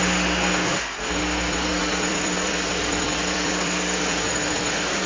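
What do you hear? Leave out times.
Steady machine noise, like a small engine running, with a strong hiss and a low hum.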